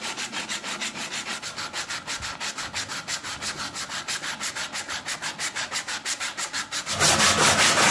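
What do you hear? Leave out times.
A strip of sandpaper pulled rapidly back and forth around a wooden handle, shoeshine-style, making a quick, even rhythm of rasping strokes.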